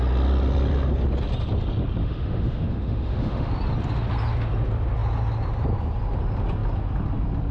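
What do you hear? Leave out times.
Semi truck's diesel engine droning steadily, heard inside the cab.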